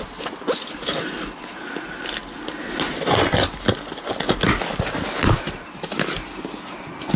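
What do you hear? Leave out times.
A cardboard mailing box being opened and handled: crinkling and rustling with many sharp clicks and knocks.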